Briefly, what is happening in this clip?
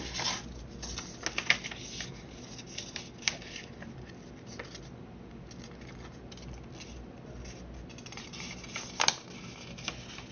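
Origami paper being folded and its creases pressed flat by hand: faint, irregular rustling and crinkling.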